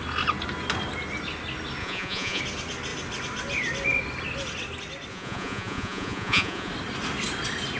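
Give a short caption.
Blue-winged macaws calling.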